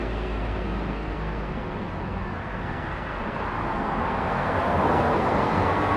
Xida Rd., East Dist., Hsinchu City - Underground lane
Traffic sound, Train traveling through, Underground lane
Zoom H2n MS+XY
Hsinchu City, East District, 新竹市西大路人行地下道